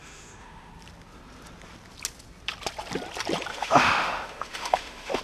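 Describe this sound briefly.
Hooked trout thrashing and splashing at the water's surface as it is scooped into a landing net, with water sloshing.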